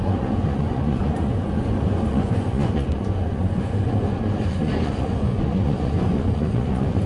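Interior running noise of a JR East E217 series EMU, heard from inside the passenger cabin of a motor car. It is a loud, steady rumble of wheels on rail as the train runs along.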